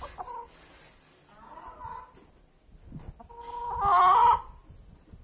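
Hens clucking softly, then a loud, drawn-out hen squawk for about a second, starting near three and a half seconds in. It is the sound of two hens disputing the same laying spot.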